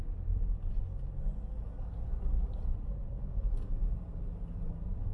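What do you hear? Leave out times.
Steady low rumble of a Ford Cortina Mk3 GXL's engine and road noise, heard from inside the cabin.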